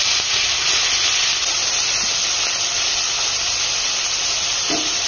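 Small prawns frying in hot oil in a steel karahi, a steady high sizzling hiss, with a brief metallic ring near the end.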